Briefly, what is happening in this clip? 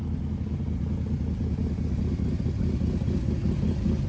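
Superformance Cobra replica's Roush 427 V8 running through its side pipes as the car drives up slowly.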